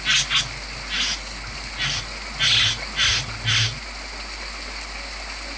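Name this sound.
satin bowerbird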